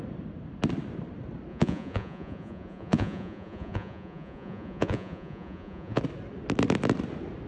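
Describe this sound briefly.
Fireworks shells bursting overhead.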